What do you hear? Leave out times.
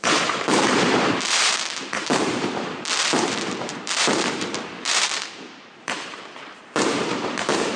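Liuyang Starlight 916B 16-shot, 1.2-inch fireworks cake firing.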